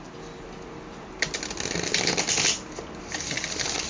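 A tarot deck being shuffled by hand: two runs of quick card flicks, the first starting about one and a half seconds in, the second shorter one near the end.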